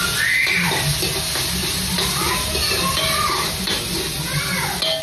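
Prawns and spice paste sizzling in a wok, with a utensil knocking against the pan several times, the last two knocks close together and ringing. Water is poured into the pan about three seconds in.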